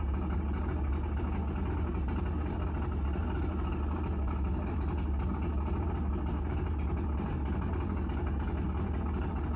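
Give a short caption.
Outboard motor idling steadily, a constant low engine hum with no change in speed.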